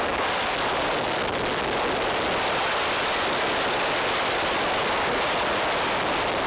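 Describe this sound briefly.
Motorcycle riding along the road, heard from a phone mounted on it: steady, very loud wind rush on the microphone over the engine running.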